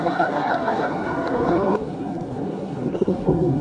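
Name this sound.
ocean waves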